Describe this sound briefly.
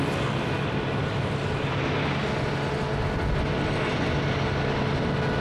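Boeing 757 jet engines at takeoff power through the takeoff roll, liftoff and climb-out.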